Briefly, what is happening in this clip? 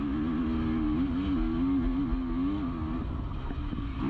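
KTM motocross bike's engine being ridden hard, its pitch climbing and dropping again and again as the throttle is opened and closed.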